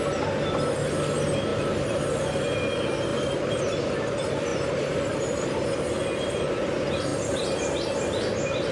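Large sawmill band saw running steadily as a log is fed through the blade. A few short high chirps sound near the end.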